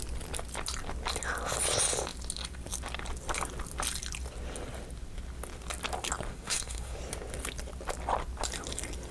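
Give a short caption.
A person biting and chewing curried chicken wings, with many quick sharp clicks throughout.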